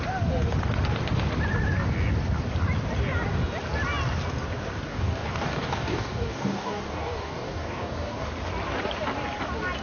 Poznan, Morasko, UAM Campus UAM - at the frozen pond
a few dozen ducks and a few swans occupying a frozen pond. lots of strollers around the area due to very warm Sunday.